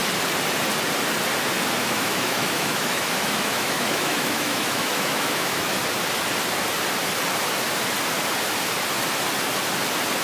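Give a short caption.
Steady rain falling on coconut palms and grass: an even, unbroken hiss.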